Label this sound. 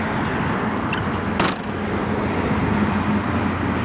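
car boot lid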